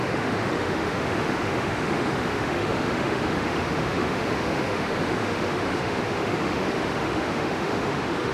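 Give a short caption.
Ocean waves breaking on a beach, heard as a steady, even rush of surf with no distinct crashes.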